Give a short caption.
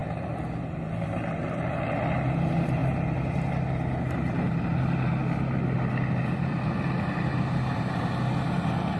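Tatra trial truck's diesel engine working under load as the truck crawls over rough ground, its note rising and falling with the throttle.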